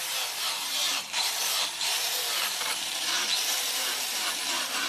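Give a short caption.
A steel knife blade rubbed on a wet sharpening stone.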